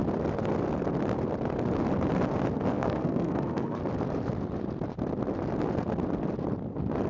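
Wind buffeting a camcorder microphone: a steady, rough rush with two brief lulls in the second half.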